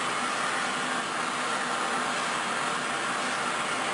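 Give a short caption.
Handheld gas soldering torch burning with a steady, a little loud hiss as its flame heats a copper pipe and fitting for sweat soldering.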